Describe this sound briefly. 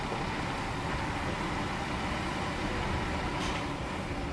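Bus diesel engines running.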